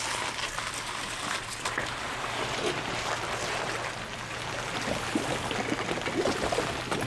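Lake shallows splashing and trickling around a boat trailer's wheels and frame as it is backed down a gravel launch into the water, over a low steady hum. A single sharp click comes about two seconds in.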